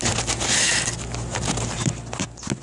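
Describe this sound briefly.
Handling noise: scattered knocks, taps and scraping as a wooden board is shifted about on a hard work surface and the camera is moved, with two brief rustling scrapes.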